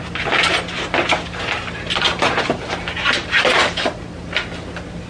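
Small cardboard box being handled and closed, with irregular light taps, scrapes and rustles of cardboard and of the small accessories shifting inside.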